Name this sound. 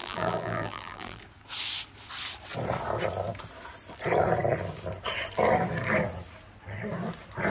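dog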